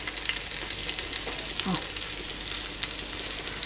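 Paneer tikka skewers of paneer, onion and bell pepper sizzling in a little oil on a flat tawa: a steady hiss with small crackling pops as the paneer browns.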